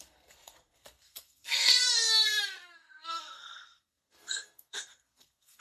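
Baby crying: a long, high wail that falls in pitch about a second in, a short whimper after it, and another cry near the end.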